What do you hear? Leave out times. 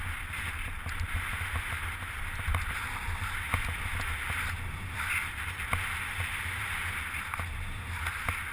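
Mountain bike going fast downhill on a gravel and dirt track: wind buffeting the action camera's microphone and tyres rolling over loose stones, with frequent short knocks and rattles from the bike over rough ground.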